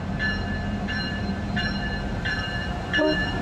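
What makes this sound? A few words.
train bell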